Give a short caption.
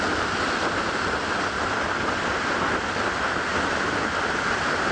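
Passenger train coaches running at speed, heard from an open window: a loud, steady rush of wind over the microphone mixed with the rumble of the wheels on the rails.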